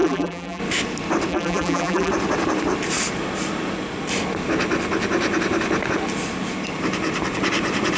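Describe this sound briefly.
A coin scratching the coating off a paper scratch-off lottery ticket in quick back-and-forth strokes, coming in several bursts with short pauses between.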